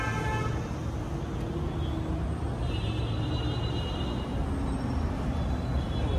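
Busy road traffic rumbling, with vehicle horns honking several times: one at the start, another about two and a half seconds in, and a third near the end.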